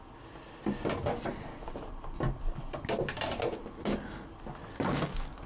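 A trading-card box being handled and opened by hand: scattered light knocks, taps and rubbing of the box and its lid, with one sharp click about three and a half seconds in.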